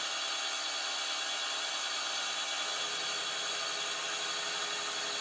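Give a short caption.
An end mill on a CNC milling machine cutting aluminium, a loud, steady spindle whine and cutting noise.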